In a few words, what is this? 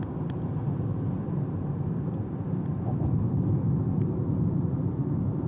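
car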